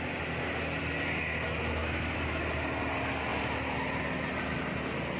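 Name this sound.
vehicle engine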